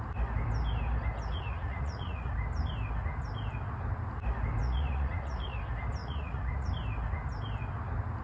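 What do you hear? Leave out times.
Northern cardinal singing.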